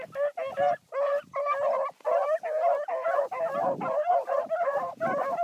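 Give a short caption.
A pack of four hounds giving tongue as they run a scent line: a continuous chorus of overlapping baying.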